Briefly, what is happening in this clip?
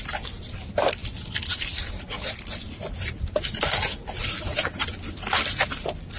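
Origami paper rustling and crinkling as hands fold and press down its creases: a faint, continuous run of small crackles and taps.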